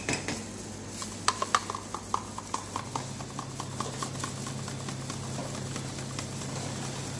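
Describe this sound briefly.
Knocks and clinks of a plastic cup being handled.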